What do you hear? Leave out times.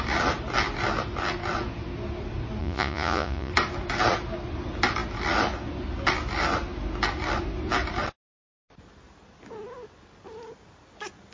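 A cat scratching and scraping its claws on the inside of a plastic bucket.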